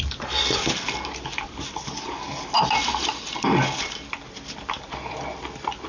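A spoon clinking and scraping on a plate of rice: scattered light clicks, with two louder knocks near the middle.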